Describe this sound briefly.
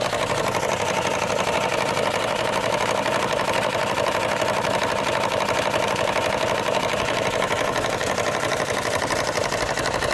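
1925 Bing 1019/1 toy live-steam engine running fast, with a rapid, steady chuffing and clatter from its small cylinder and flywheel.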